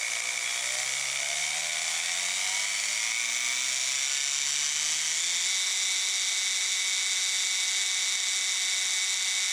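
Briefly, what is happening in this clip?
Brushless RC motor driving a 3D-printed PETG gear train and driveshaft with no wheel fitted, running with no load. It gives a loud mechanical whir. Its whine rises slowly in pitch as the speed is gently ramped up.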